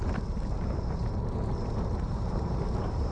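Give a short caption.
Heavy wind noise buffeting the camera's microphone on a fast bicycle descent: a loud, steady rumble.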